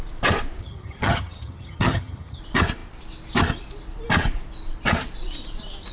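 Reindeer grunting in a steady rhythm, about ten short grunts, one every three-quarters of a second.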